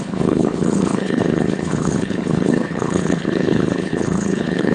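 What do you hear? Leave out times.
A black domestic cat purring steadily as its head is stroked, the purr swelling and easing with each breath.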